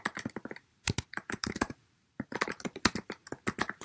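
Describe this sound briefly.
Typing on a computer keyboard: quick runs of key clicks broken by short pauses, as a phrase is typed out.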